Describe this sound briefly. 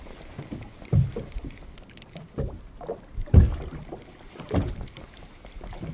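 Water slapping and lapping irregularly, with a handful of sharper slaps.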